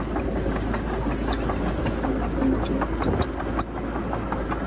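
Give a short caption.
Bulldozer's diesel engine running steadily under work, with a constant rattle of small clanks and clicks.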